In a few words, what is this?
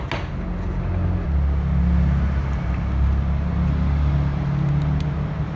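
phone handling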